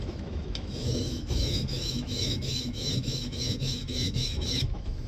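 A steel scrub-plane iron with a cambered edge is being honed by hand on a Norton oilstone, steel scraping on stone in quick back-and-forth strokes, about two or three a second. The strokes start about half a second in and stop abruptly about four and a half seconds in.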